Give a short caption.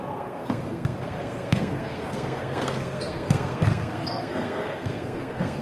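Several basketballs bouncing on a hardwood gym floor during warm-ups, an irregular run of thumps, over the low chatter of people talking in the gym.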